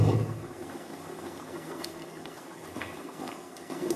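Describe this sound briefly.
A thin chicken, papaya and potato curry boiling hard in an open pan, its bubbling steady with small pops.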